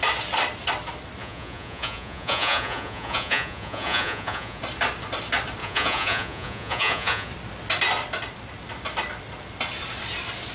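A spatula scraping under freshly baked cookies on an ungreased cookie sheet and setting them on a plate, in a series of irregular short scrapes and clinks.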